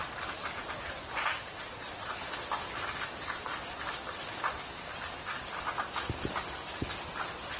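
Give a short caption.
Steady rain falling, with scattered drops tapping irregularly on hard surfaces.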